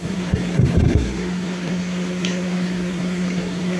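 Steady electrical hum, with a few dull low thumps about a second in.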